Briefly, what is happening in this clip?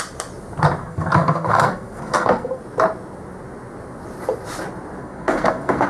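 Hard plastic clicks and knocks from a wet/dry shop vacuum being opened by hand: the hose pulled from its inlet, the lid unclipped and lifted off, and the drum tipped.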